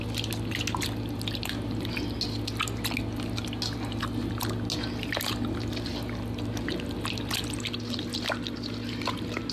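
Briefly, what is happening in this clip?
Hands squishing and turning raw chicken thighs in a wet marinade in a metal bowl: many small wet clicks and drips over a steady low hum.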